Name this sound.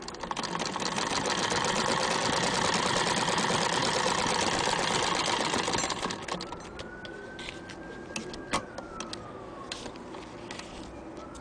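sewing machine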